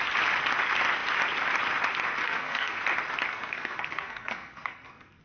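Audience applauding at the end of a talk. The clapping starts a moment in and dies away over the last second or so.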